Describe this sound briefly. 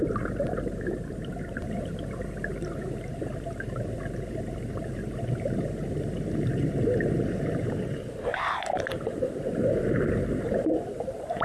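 Muffled underwater water noise heard through a camera housing.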